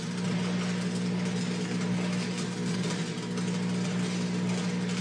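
Electric arc welding on steel: the arc crackles and sizzles steadily, over a steady low hum, and cuts off at the end.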